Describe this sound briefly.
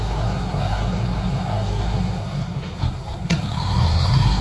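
Farm tractor engine running under load as its front blade pushes soil.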